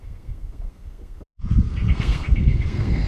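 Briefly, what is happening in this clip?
Wind rumbling on the microphone with a few faint bird chirps.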